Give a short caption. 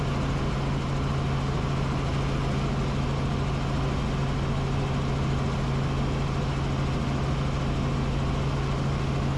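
Helicopter in flight: the steady drone of its engine and rotors, with a strong, even low hum.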